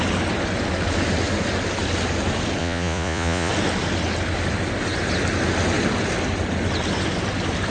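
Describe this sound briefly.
Small sea waves washing and lapping over shore rocks: a steady, even wash of water with no single large breaker standing out. A steady low hum lies underneath.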